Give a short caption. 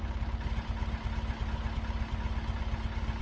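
Yellow tractor-loader's engine running at a steady idle.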